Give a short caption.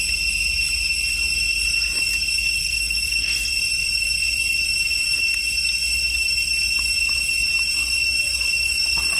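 Cicadas droning in a steady, unbroken high-pitched whine.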